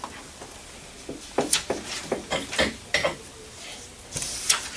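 Paper rustling and shuffling as sheets are handled on a wooden conference table: a run of short crisp rustles and soft knocks in the middle, then a longer rustle near the end.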